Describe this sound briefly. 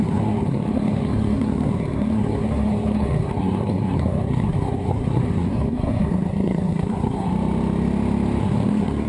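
Racing go-kart driven hard around a track, heard onboard: a loud, steady motor note whose pitch rises and falls as the kart speeds up and slows for the corners.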